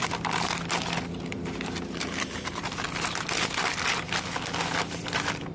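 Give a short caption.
Packaging crinkling and rustling in a steady run of irregular crackles as a new motorcycle sprocket is unwrapped by hand.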